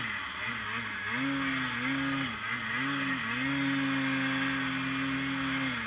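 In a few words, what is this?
snowmobile engine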